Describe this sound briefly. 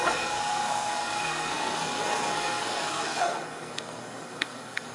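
Fadal 6030 vertical machining center traversing its axes: the servo drives and ball screws run with a steady multi-pitched whine in three moves that start and stop sharply.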